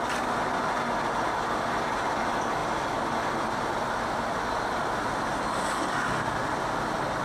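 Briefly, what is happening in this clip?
City traffic noise heard from inside a moving car.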